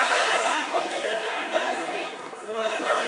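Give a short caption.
Indistinct chatter of several voices talking at once, with the echo of a large hall.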